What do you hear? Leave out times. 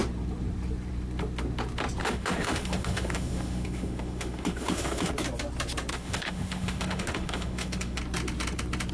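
Handwritten paper sign crinkling and the phone being handled at close range.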